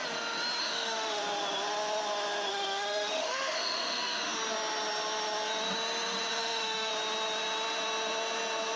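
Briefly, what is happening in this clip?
Milwaukee M18 Fuel cordless brushless chainsaw cutting through a log: a steady high motor whine with a spray of chain-and-wood noise, its pitch dipping and recovering a few times as the chain bites.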